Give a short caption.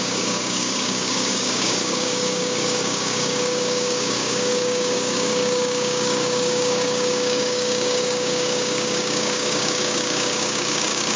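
Hurricane 314 stand-on leaf blower running steadily while blowing leaves: a small gas engine's drone mixed with the rush of air from the blower fan, carrying a steady high hum.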